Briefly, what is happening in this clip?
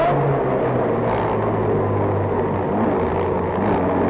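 Fiat 126p rally car's air-cooled two-cylinder engine running hard under load, heard from inside the cabin.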